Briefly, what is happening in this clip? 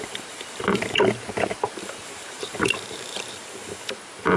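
Small sea waves splashing and sloshing against a camera held at the water surface, in irregular bursts with a faint wash between them.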